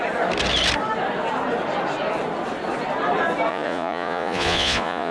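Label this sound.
camera shutter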